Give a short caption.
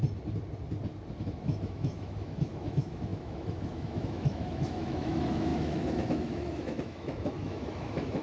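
Express train coaches of Indian Railways passing at speed, their steel wheels clattering over the rail joints in a continuous run of clicks.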